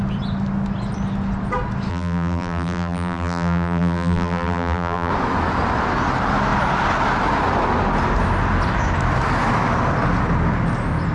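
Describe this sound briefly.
Road traffic on a city street: cars passing one after another.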